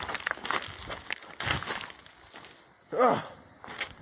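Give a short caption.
Crunching, scraping footsteps on loose stones and gravel.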